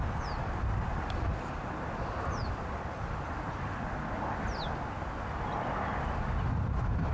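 Outdoor ambience: wind rumbling on the microphone, with a bird giving three short falling whistles about two seconds apart.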